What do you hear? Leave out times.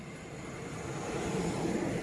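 Diesel railcar passenger train running past on the rails.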